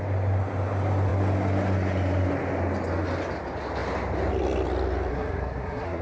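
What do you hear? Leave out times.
Heavy diesel trucks driving past one after another, their engines running loud and low, swelling and fading with each pass.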